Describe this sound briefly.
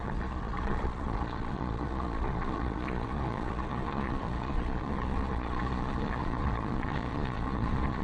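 Steady wind noise on the microphone mixed with the rumble of bicycle tyres rolling along an asphalt path, picked up by an action camera in an open housing.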